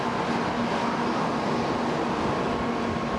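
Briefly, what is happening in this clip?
N700 series Shinkansen train rolling slowly into a station: a steady rumble with a low hum as the cars pass.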